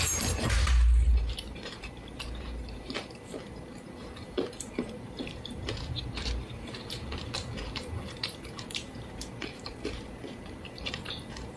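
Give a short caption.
Close-miked eating: chewing and wet mouth sounds as spicy squid and greens are eaten, with frequent small clicks of wooden chopsticks against the bowl.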